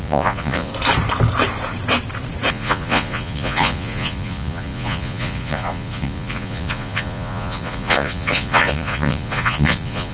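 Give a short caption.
Close-miked chewing of chewy Korean rice cakes (tteokbokki) in spicy sauce with green onions: wet, sticky mouth clicks and smacks, with bites of crunch among them, many times over.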